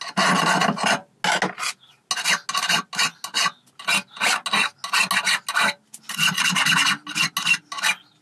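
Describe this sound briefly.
Flat hand file rasping back and forth along a metal bar clamped in a vise, in two long runs of quick strokes with shorter strokes and taps between.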